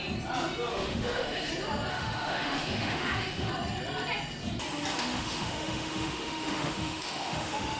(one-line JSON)
{"title": "Boone, NC, USA - sense of place: coffee shop", "date": "2016-10-09", "latitude": "36.22", "longitude": "-81.68", "altitude": "985", "timezone": "America/New_York"}